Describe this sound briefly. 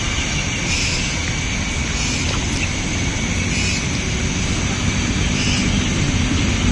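Steady outdoor background noise.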